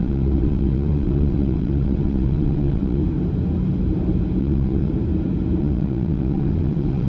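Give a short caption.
Running noise of a rail vehicle heard from on board: a continuous rumble of wheels on track with a low steady hum.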